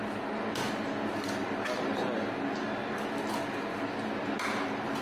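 A large kitchen knife cutting pearl spot (karimeen) into steaks on a wooden cutting board: a few sharp knocks of the blade hitting the board, the loudest about a second in and another near the end.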